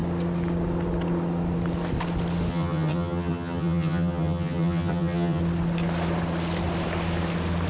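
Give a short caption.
A marine engine running with a steady low hum that holds one pitch throughout, over a noisy background of wind and water with faint scattered clicks.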